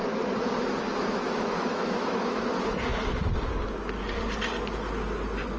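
Honeybees buzzing steadily in a dense swarm over an open hive, with a few light knocks about three to four and a half seconds in as wooden frames are handled.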